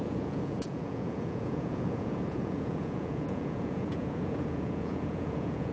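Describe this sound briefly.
Steady cabin noise of an Airbus A320-family jet in flight, heard from a window seat over the wing: the even, deep roar of the jet engines and rushing airflow, with a faint thin steady tone above it.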